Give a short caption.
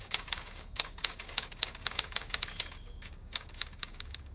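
Typewriter keys striking out a line of text.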